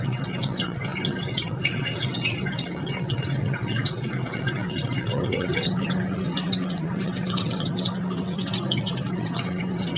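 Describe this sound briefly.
Water falling and splashing into an aquarium: a continuous fine trickle made of many small drips and splashes, over a steady low hum.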